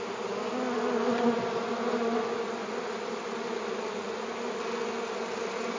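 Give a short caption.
Honeybees buzzing in a dense, steady hum at the hive entrance of a newly hived colony, with bees fanning as it settles in. A few louder swells come through.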